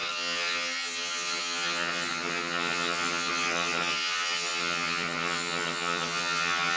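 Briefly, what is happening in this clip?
Motorcycle engine and heavy wind rush at highway speed.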